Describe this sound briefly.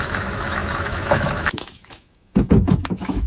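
Cabbage frying in a pan over a gas burner: a steady sizzle with faint crackles.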